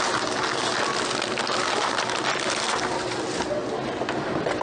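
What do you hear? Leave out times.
Irregular clicks, knocks and rustling of merchandise being handled at a store checkout, over a faint steady hum.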